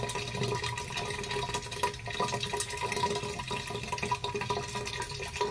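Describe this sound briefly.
Bathwater slowly draining out of a bathtub: a steady faint trickle and drip of water, with a steady hum underneath.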